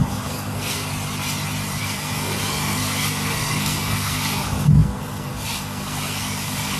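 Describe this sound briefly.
Volcano firework fountain burning inside a washing machine drum: a steady spraying hiss over a low hum, broken by four sharp bangs spread through, each with a brief dip in the hiss.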